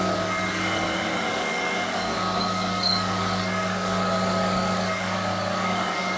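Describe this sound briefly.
Milling machine running, its spindle swinging a carbide boring bar that cuts a ball end on an aluminium part turning on a rotary table.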